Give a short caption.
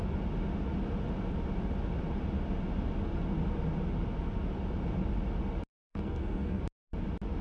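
Steady road and engine noise inside a moving car's cabin, a low rumble.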